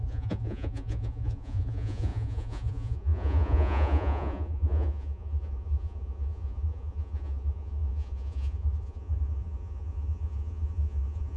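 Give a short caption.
Low steady rumble of a car running, heard inside the cabin.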